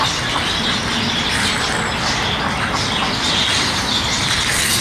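Small birds chirping in scattered short calls, over a steady low background rumble.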